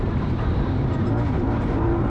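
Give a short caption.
Honda Talon 1000R side-by-side's parallel-twin engine running hard at race speed on desert dirt, heard from on board.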